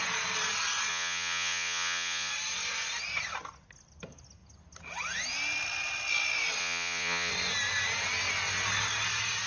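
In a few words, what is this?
circular saw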